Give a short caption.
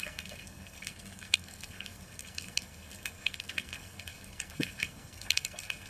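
Underwater ambience picked up through a GoPro's waterproof housing: a steady low hiss and rumble with scattered faint clicks and crackles, a few sharper ticks standing out here and there.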